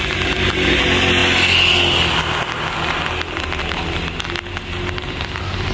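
A motor engine running steadily, with a hiss that swells during the first two seconds.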